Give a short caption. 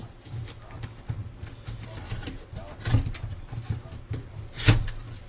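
Cardboard trading-card boxes being handled on a tabletop: irregular knocks, taps and rustles.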